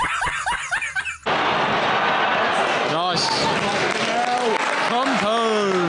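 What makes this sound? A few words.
laughter, crowd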